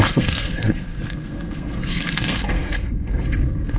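Walking steps of people and a pack donkey's hooves on a paved road, after a brief bit of voice at the very start.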